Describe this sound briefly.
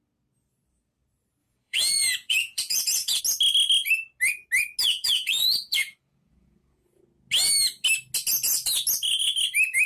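Orange-headed thrush (anis merah) singing.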